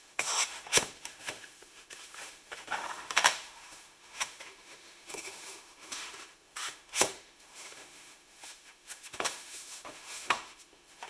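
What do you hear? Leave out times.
White paperboard packaging being folded and fitted together by hand: sharp snaps and taps of card being creased and pressed into place, with rustling and scraping of card against card and the table.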